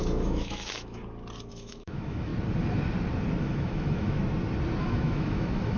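Inside a Hankai Tramway 'Sakai Tram' low-floor car: a few light clicks and rattles, then, a little over one and a half seconds in, a sudden change to the tram cabin's steady low rumble and hum.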